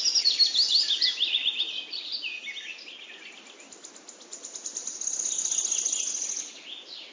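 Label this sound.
birds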